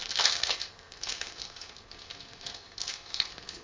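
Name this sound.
foil wrapper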